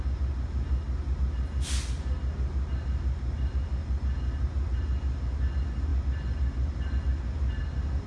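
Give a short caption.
Amtrak GE Genesis diesel locomotive pulling into a station at slow speed, a steady low rumble of its engine and train.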